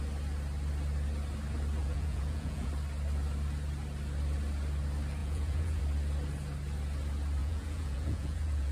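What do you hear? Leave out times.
A motorboat's engine running steadily with a constant low hum.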